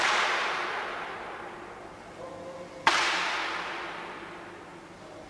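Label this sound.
thrown object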